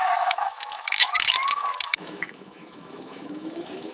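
Clattering knocks and rattles of objects being handled on a wooden workbench, loudest between one and two seconds in, then a faint low rustle of hands handling the tape-wrapped horns.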